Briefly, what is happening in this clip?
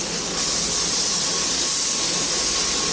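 Keihan electric commuter train rolling slowly along the platform and coming to a stand, with a steady high whine and a low hum from its onboard equipment.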